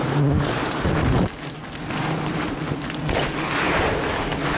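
Giant honey bees buzzing around the microphone over a steady rushing noise, with bees passing loudly close by several times, the loudest about a second in.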